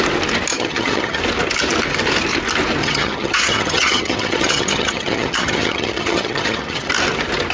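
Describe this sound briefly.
Mahjong tiles clacking against each other and the felt tabletop as players draw and discard.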